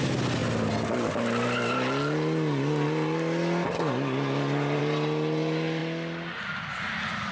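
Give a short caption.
Rally cars accelerating hard through the gears.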